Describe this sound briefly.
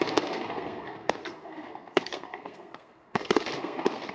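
Fireworks display going off in rapid volleys of sharp bangs and crackle. Each volley dies away before the next barrage starts.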